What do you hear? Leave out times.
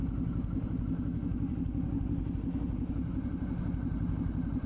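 Suzuki V-Strom 650's V-twin engine running steadily under way.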